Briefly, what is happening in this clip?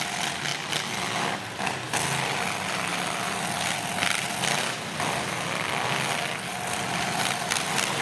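Engines of several battered full-size pickup trucks, overlapping, revving up and down as they maneuver and hit each other in a demolition derby.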